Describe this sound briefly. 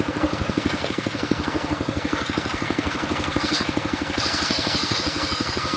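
Portable circular sawmill driven by a 28 hp diesel engine running steadily, its blade ripping lengthwise through wooden planks in several passes, each cut adding a high hiss over the engine.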